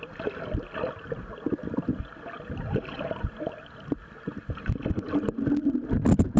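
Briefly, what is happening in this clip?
Muffled underwater sound picked up by a camera in a waterproof housing in a lake.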